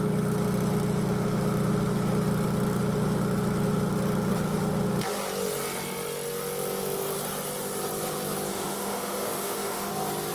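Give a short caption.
A walk-behind tractor's 18 hp Vanguard engine running steadily while it drives a Caravaggi BIO 150 chipper shredder.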